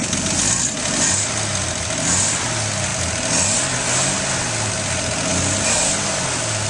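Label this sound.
truck engine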